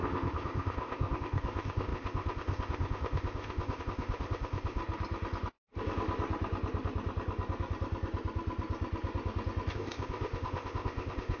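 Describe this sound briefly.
Royal Enfield Classic 350 single-cylinder engine running at low, steady revs with an even pulsing beat.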